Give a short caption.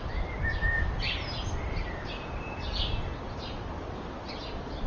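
Songbirds singing and calling.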